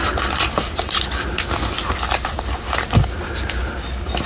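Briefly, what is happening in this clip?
Foil-wrapped trading-card packs handled and shuffled against each other, giving faint scattered crinkles and light ticks.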